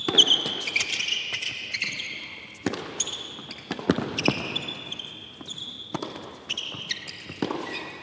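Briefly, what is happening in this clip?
A long tennis rally on a hard court.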